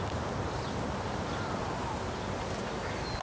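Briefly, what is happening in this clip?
Outdoor ambience: a steady background hiss with faint bird chirps, and a few sharp ticks.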